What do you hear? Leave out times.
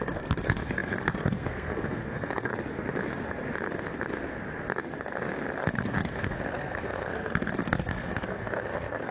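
Aerial fireworks going off continuously: many sharp bangs and crackles of bursting shells, one after another, with no pause.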